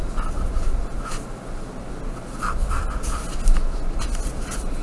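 Soft rubbing and scratching of string being pulled tight and knotted against a sewn paper signature, with hands brushing the paper.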